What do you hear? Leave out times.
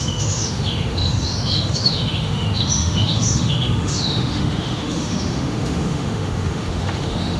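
Small birds chirping and calling continuously: many short, high falling notes and quick trills, over steady low background noise.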